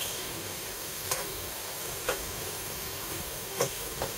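Light clicks and taps of small laptop parts being handled: a short metallic ping at the start, then four more sharp clicks spread over the next few seconds.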